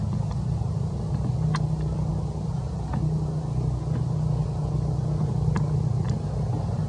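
Steady low rumble of distant motor traffic, with a few faint sharp clicks.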